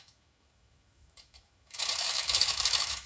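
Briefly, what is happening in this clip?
2-ton manual chain fall being hauled by hand.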